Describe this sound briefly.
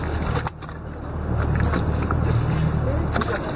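Small open motorboat running at speed through choppy sea: a steady engine drone under a loud rush of wind on the microphone and water along the hull.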